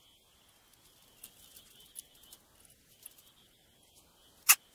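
Footsteps crunching faintly on loose gravel, then one sharp, loud click about four and a half seconds in.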